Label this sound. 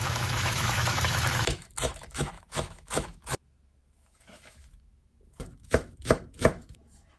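frying, knife chopping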